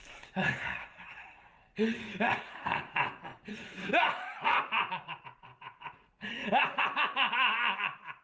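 A man's voice laughing in three long bouts of fast pulsing runs with sliding pitch, the last two the loudest.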